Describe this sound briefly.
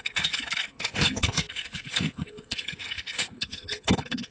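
Metal bed frame being put together by hand: irregular clicks, taps and knocks of metal parts and a small tool as the legs and rails are bolted together, with two stretches of scraping.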